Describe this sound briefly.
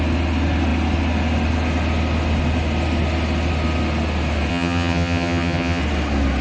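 An engine running steadily to drive a skid steer concrete mixer bucket's hydraulic paddle motor as the paddles turn.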